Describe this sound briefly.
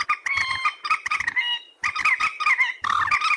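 Common moorhen calling.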